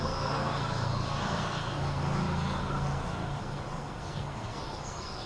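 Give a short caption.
Outdoor background.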